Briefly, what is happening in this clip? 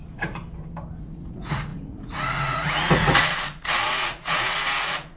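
Cordless drill driving pocket screws into the joints of a wooden door frame, in several short runs.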